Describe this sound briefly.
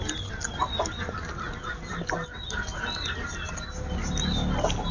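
Animal calls: many short high chirps, with scattered sharp clicks throughout.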